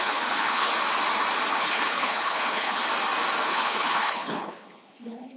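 Handheld hair dryer blowing steadily with a whine from its motor, switched off about four seconds in and dying away over half a second.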